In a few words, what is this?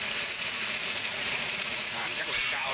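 machinery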